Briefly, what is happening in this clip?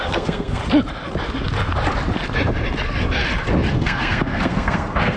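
Wind rushing over a helmet or handlebar action camera's microphone during a fast bike ride, with bumps and knocks from the ride and indistinct voices mixed in.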